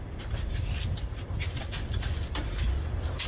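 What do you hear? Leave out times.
Snow brush sweeping and scraping snow off a pickup truck's hood, in short irregular strokes over a steady low rumble.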